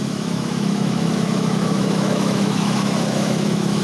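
Steady low drone of a running engine.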